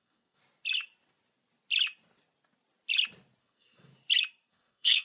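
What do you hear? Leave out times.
Budgerigar calling.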